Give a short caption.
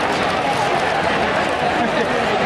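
Steady hubbub of a large ballpark crowd, many voices talking at once with no single voice standing out.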